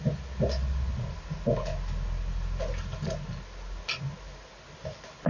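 Kittens scampering and pouncing on a laminate floor: scattered soft thumps and paw taps, with one sharp, louder thump near the end.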